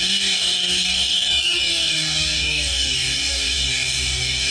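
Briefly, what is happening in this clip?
Two-stroke chainsaw on an Alaskan chainsaw mill ripping a log lengthwise at high revs, its pitch sagging and recovering as it bogs in the cut.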